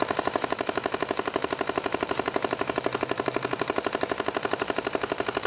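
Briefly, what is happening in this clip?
Smart Parts Shocker RSX electropneumatic paintball marker firing rapid, continuous strings of shots on compressed air.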